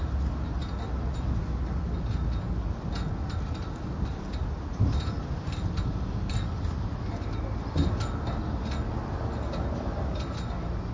cables knocking against flagpoles at the one corner of maribor city football stadium, recorded through the fence.
Maribor, Slovenia, 14 June 2012, ~16:00